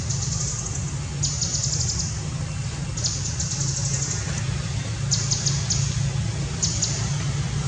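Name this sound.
chirping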